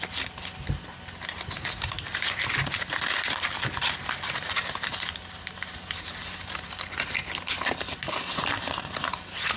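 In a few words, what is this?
origami paper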